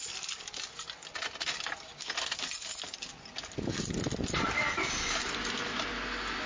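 Keys rattling in a Honda Civic's ignition. About halfway through, the starter cranks briefly and the engine catches, settling into a steady idle.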